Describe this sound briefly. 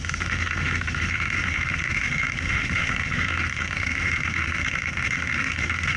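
Boat engine running steadily under a rushing wash of wind and water.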